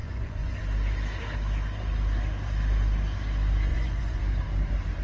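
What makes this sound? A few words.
train horn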